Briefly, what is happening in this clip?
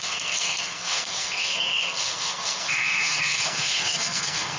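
Hands and a small trowel scraping and smoothing wet cement, faint repeated rubbing strokes. A bird calls a few times in the background.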